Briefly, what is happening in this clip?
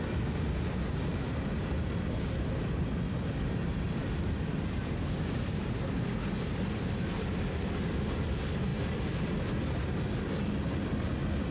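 Freight cars of a passing mixed freight train (tank cars and covered hoppers) rolling by: a steady, loud noise of steel wheels running on the rails.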